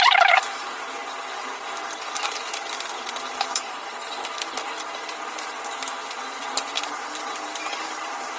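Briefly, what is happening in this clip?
Handling noises of a laptop being reassembled: small clicks and taps of parts and connectors over low room tone.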